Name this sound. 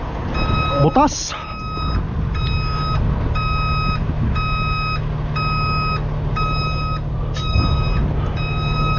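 backup alarm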